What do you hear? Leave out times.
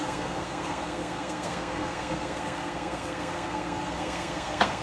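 A steady machine drone holding several fixed tones.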